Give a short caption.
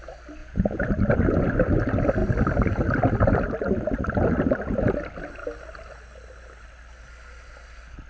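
Scuba regulator breathing heard underwater.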